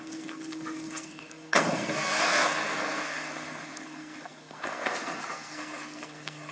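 A dog leaps into a pond with a sudden loud splash about one and a half seconds in, followed by water churning and splashing as it swims, with another swell of splashing around halfway through.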